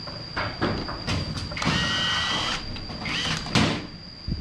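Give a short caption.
Cordless drill backing bolts out of a bolted planter-casting mould.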